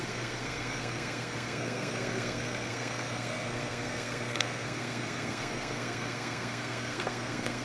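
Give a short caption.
Steady indoor room tone: a low mechanical hum under an even hiss of air noise.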